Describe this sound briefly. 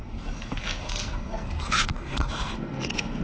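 Scattered sharp plastic clicks and knocks as a 2004–2008 Acura TSX taillight assembly is worked loose from its clips and pulled out of the body.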